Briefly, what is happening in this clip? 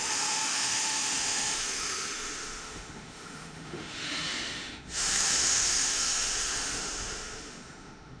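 A person inflating a vinyl inflatable toy airplane by mouth.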